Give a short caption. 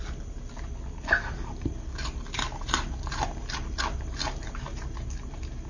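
Dogs eating off a hard floor: irregular crunching and chewing, with short scattered crackles and clicks.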